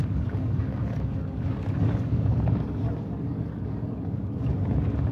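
Steady low rumble of a car driving along a road at speed, with wind buffeting the microphone.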